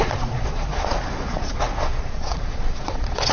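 Heat tape being picked loose and peeled off a freshly heat-pressed cap transfer by fingertips: faint crinkling with scattered small ticks, a few sharper ones near the end.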